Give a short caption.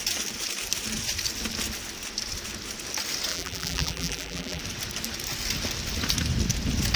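Steady hiss of a bicycle riding along pavement, with many irregular clicks and rattles over it.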